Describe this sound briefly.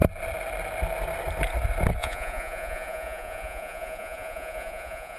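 A boat's engine heard underwater through a submerged camera: a steady drone that slowly fades.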